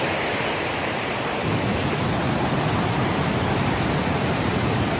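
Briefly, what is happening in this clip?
Waterfall.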